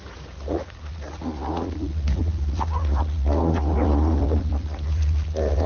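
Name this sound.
puppy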